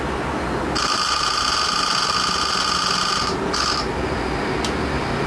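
Onda V972 tablet camera's shutter sound from its speaker, repeating rapidly as a continuous bright chatter for about two and a half seconds, then a short second burst just after: burst-mode shooting. A steady low hum lies underneath.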